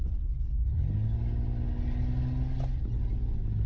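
Mitsubishi Pajero engine heard from inside the cabin while driving, over a steady low road rumble. About a second in, the engine note climbs a little as it pulls, then drops back about three seconds in.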